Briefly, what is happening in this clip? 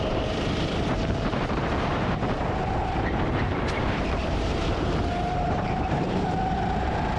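Go-kart engine from onboard, revving up along the straights and dropping back into the corners several times, over a steady rumble.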